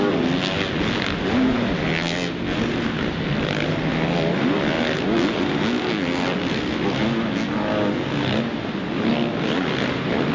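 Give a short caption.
Several supercross dirt bike engines revving at once, each pitch rising and falling as the bikes accelerate and back off, the sounds overlapping without a break.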